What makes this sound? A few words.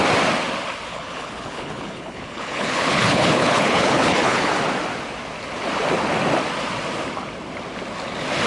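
waves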